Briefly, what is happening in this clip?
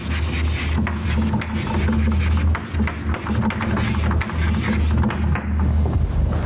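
Chalk writing on a blackboard: scratching strokes with many short taps, over a low rumble.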